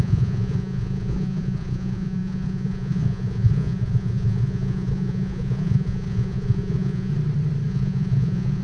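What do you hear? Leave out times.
Polaris RZR XP 1000 side-by-side's engine running at a steady pace, its low note holding nearly constant.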